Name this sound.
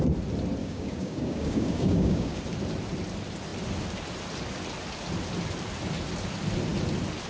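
rain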